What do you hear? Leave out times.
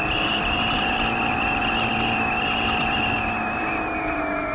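Radio-controlled flying wing's motor and propeller whining in flight, heard from on board with air rushing past.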